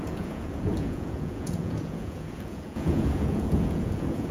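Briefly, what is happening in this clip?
Cubed pork frying in a nonstick wok and stirred with a slotted spatula: a noisy sizzle and scrape that swells in about four waves as the meat is turned.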